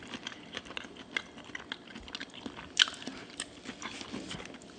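Close-miked chewing of seafood-boil food: a run of small, wet mouth clicks, one louder about three seconds in, with fingers picking through sauce-covered food in the bowl.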